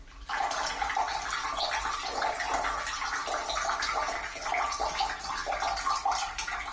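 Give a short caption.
A man's stream of urine splashing into the water of a toilet bowl.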